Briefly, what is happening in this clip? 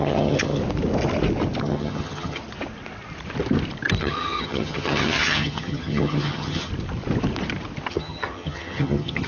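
Small waves lapping against a fishing boat's hull, with wind gusts on the microphone giving several short swells of hiss and a few scattered knocks and clicks.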